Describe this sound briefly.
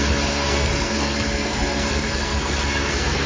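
Feed grinding machine running steadily, grinding corn for cattle feed.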